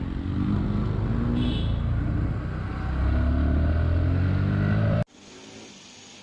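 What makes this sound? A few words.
motorcycle engine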